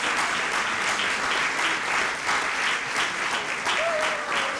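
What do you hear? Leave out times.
Theatre audience applauding: loud, dense, steady clapping.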